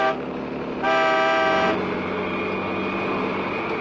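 A vehicle horn sounds twice: a short blast at the start and a longer one of about a second, starting about a second in. After that, the steady engine and road noise of a moving vehicle.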